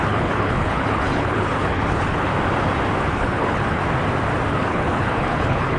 Tehran Province, Tehran, District, بهرام، Iran - Ambience of Tehran at night (looking to north)
23 May 2017, 22:03